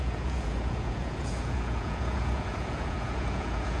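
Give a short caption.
City street traffic passing.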